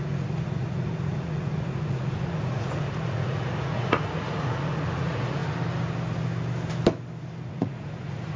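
BRS-3000T titanium canister stove burning steadily under a lidded pot, a steady gas-flame hiss. A few sharp clicks break in, the loudest about six and a half seconds in, after which the hiss briefly drops.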